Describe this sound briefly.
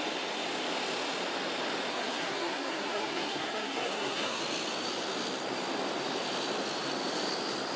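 Dash 8 Q400's two Pratt & Whitney Canada PW150A turboprops running on the ground after startup, six-bladed propellers turning.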